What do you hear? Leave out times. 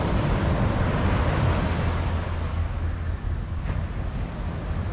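Ocean surf washing onto the beach, with wind rumbling on the microphone.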